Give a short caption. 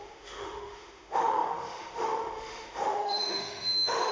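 A man breathing hard in rhythm while straining through a slow inverted row on suspension-trainer straps.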